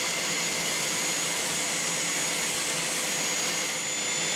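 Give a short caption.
Porter-Cable 7335 random orbit sander with an 80-grit disc on a soft contour pad running steadily against the convex end grain of a wooden mallet head, its vacuum hose and a dust collector drawing air at the same time. A constant rushing noise with a steady high whine over it.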